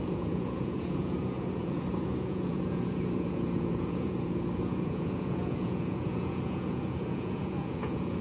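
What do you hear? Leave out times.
JCB backhoe loader's diesel engine running steadily under load as the backhoe arm digs mud, a continuous even drone.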